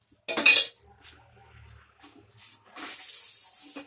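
A steel spoon clinks sharply against metal about half a second in, with a few small taps after it. Near the end, oil sizzles on the hot tawa as a paratha is oiled and turned, a high hiss lasting about a second.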